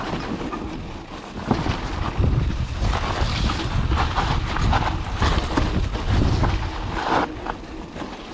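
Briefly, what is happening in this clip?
Mountain bike tyres rolling fast over a wet gravel and dirt trail, with wind rumbling on the microphone. Irregular knocks and rattles come as the bike hits bumps and stones.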